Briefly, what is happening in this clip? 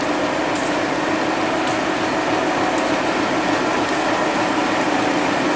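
Passenger coaches of a Bangladesh Railway broad-gauge Intercity train rolling past: a steady rumble with a constant humming tone and occasional light clicks.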